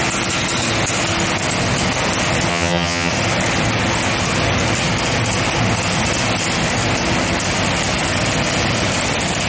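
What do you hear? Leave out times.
Steady, loud machinery noise from an induction forging line running: the induction heater, the electric drive motor and the forging rolls together. A faint high-pitched whine cuts in and out on top.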